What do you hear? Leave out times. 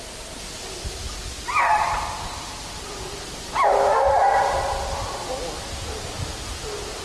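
Bear hounds baying faintly as they come up on the bear's track.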